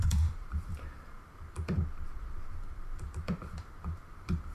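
A few separate clicks from a computer keyboard and mouse, one every second or so, as text is typed into a search box and a search result is opened.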